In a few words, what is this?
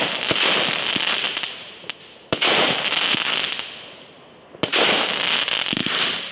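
firework cake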